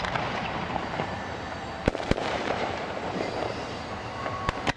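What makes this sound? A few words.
fireworks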